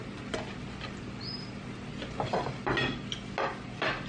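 Several sharp clicks and taps, a faint one about half a second in and a cluster of four louder ones in the second half, as gloved hands handle a ceramic plate of rice.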